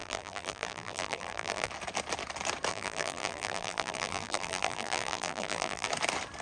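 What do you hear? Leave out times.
A herd of loose horses trotting and galloping on a gravel road: a dense, continuous clatter of many hooves that grows louder as the herd comes close and passes.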